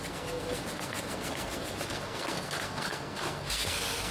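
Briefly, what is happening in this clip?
Kitchen clatter of a meal being put together: many small clicks and knocks of utensils and containers.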